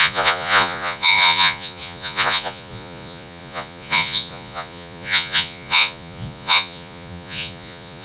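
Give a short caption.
Metal spoon clinking and scraping against a glass bowl while stirring slime.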